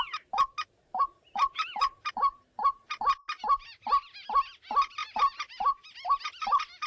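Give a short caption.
Bird-lure recording of marsh rails calling together, white-breasted waterhen among them.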